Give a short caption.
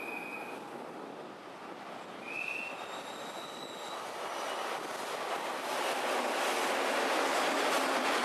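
JR West 227 series electric multiple unit pulling out of a station, its running noise building and growing louder as it gets under way.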